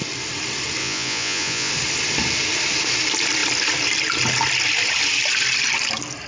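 A litre of water being poured in a stream into a cooking pot over a base of fried onions and spices, a steady splashing pour that dies away about five and a half seconds in.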